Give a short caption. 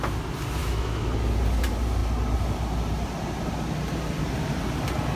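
Steady low rumble of a building's ventilation or air handling, with a few faint clicks.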